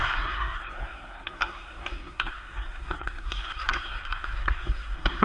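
Ice hockey play: sticks clacking against the puck and ice, with a sharp crack right at the start and further scattered clacks, over the scrape of skate blades on the ice.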